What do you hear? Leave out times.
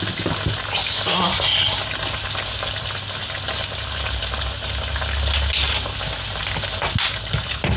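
Spatula stirring meat in a large aluminium pot, knocking and scraping against the metal many times at uneven intervals, over the steady sizzle of the meat cooking in the hot pot.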